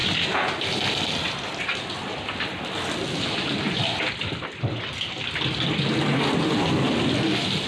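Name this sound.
hose spray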